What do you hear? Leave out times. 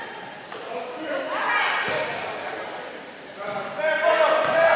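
Basketball game in a gym hall: a ball bouncing on the hardwood court, sneakers squeaking, and players and spectators calling out.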